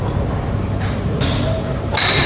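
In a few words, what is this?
golf club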